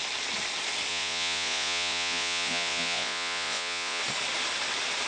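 Chicken pieces frying in hot fat in a pan, a steady sizzle, with a few light clicks and scrapes of a metal spatula as the pieces are turned.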